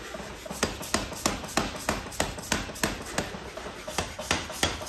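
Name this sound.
power hammer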